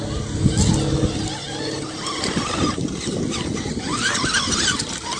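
A 1/10-scale RC rock crawler's sensored brushless motor and geared drivetrain whine steadily as the truck crawls over rocks. Its tyres and chassis knock and scrape on the stones, loudest about half a second in.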